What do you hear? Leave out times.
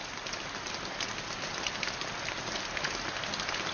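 Steady rain falling, a dense hiss full of fine drop ticks.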